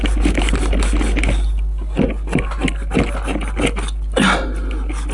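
Kitchen knife sawing through a shawarma's toasted lavash wrap: a steady crackling of the crisp wrap, with several louder sharp crunches from about one and a half seconds in.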